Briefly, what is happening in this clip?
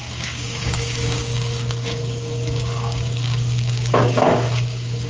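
Chicken sizzling in a hot Griswold cast-iron skillet fresh from the oven, with a few sharp knocks and clatters as the pan is handled and the foil-wrapped brick is lifted off.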